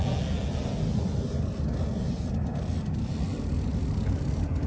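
Steady low rumble of wind buffeting the microphone on an open boat, with no clear engine tone.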